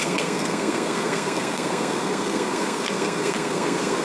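A few brief, faint clicks and rustles of a plastic LEGO wing piece and a paper sticker sheet being handled, over a steady low background hum.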